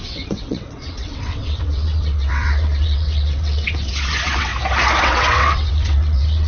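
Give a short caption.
Hand-washing in metal cookware: water sloshing and splashing, with scattered clinks and knocks of steel pots and utensils.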